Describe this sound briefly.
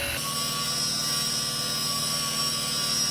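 Electric bench grinder running with a buffing wheel, a steel dagger blade held against the spinning buff to polish it. A steady whine whose tones waver slightly as the blade works.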